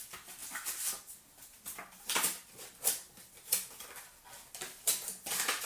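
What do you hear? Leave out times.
O-Pee-Chee Platinum hockey card pack wrappers being slit, torn open and crumpled by hand, with cards slid out and shuffled.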